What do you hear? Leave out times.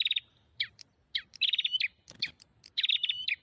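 Prenjak (small prinia-type warblers) calling in fast, busy bouts of sharp, chattering notes, repeated over and over with only brief pauses, played as a trapping lure call.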